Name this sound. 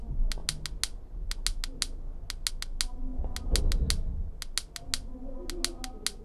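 clicks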